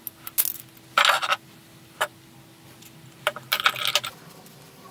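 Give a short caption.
Scattered clicks and light knocks of small parts being handled on a wooden workbench: a 3D-printed plastic block and aluminium square tube being fitted together and set down.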